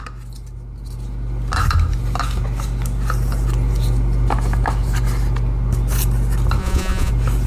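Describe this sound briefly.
Scattered metallic clicks and rattles of a Mossberg 500 pump-action shotgun being handled.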